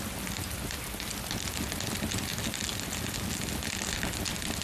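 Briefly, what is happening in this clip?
Steady rain falling, mixed with the crackling of a wood fire.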